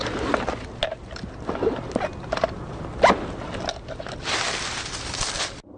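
Irregular crunching, clicking and rustling handling noise, with a sharp knock about three seconds in and a longer hissing rustle near the end that cuts off suddenly.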